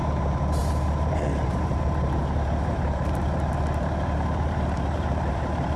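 Diesel semi truck engine idling steadily, with two short hisses of air about a second and one and a half seconds in.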